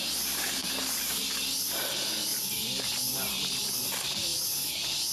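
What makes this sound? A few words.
insects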